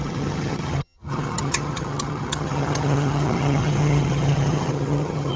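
Steady low rumble of road traffic, swelling a little around three and a half to four and a half seconds in, with a brief dropout about half a second in followed by a few sharp clicks.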